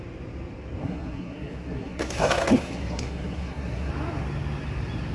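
A hooked fish thrashing at the water's surface: one short burst of splashing a little over one and a half seconds in, with a smaller splash just after.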